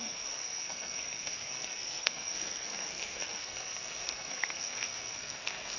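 Steady high-pitched drone of forest insects over a soft hiss, with one sharp click about two seconds in and a few fainter ticks from movement through dry leaf litter.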